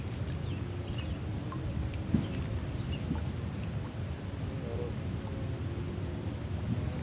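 Insects shrilling steadily with a rhythmic pulsing chirp over it, with short bird chirps here and there and a low wash of outdoor noise. A single sharp knock about two seconds in.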